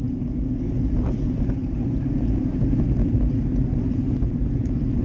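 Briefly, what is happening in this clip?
Steady low rumble of wind and tyres on asphalt, picked up by a GoPro Hero Session mounted on a road bike riding in a bunch of racing cyclists, with a few faint short clicks.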